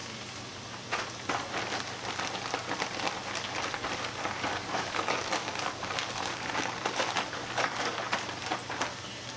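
Battered chicken of the woods mushrooms deep frying in a skillet of grease: a steady sizzle dense with crackling pops, thinning out near the end.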